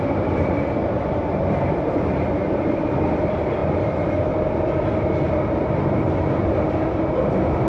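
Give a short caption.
Interior of a London Underground 1972-stock tube train running at speed through a tunnel.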